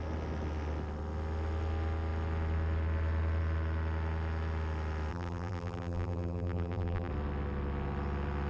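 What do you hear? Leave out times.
Paramotor engine and propeller running under power.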